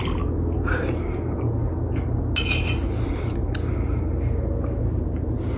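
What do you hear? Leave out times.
A glass hand pipe and a torch lighter being handled and set down, with a few light knocks and clicks and some breaths, over a steady low hum.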